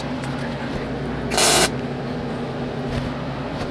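A brief arc weld on the steel frame: a short burst of arc crackle and hiss lasting under half a second, about one and a half seconds in, over a steady low hum.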